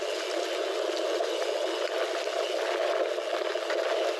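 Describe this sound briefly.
Mountain bike riding along a woodland trail: a steady rushing noise of wind and rolling tyres on the microphone, with frequent small clicks and rattles from the bike and the trail surface.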